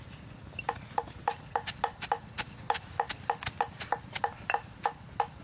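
Pestle pounding roasted peanuts in a stone mortar: even, sharp knocks at about three strikes a second, each with a short ring, starting about a second in.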